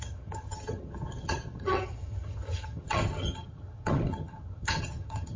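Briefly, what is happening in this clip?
A firm piece of plastic scraping and chipping at hardened burnt caramel stuck to a non-stick frying pan.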